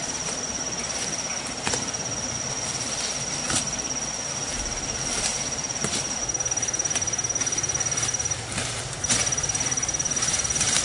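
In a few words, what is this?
insect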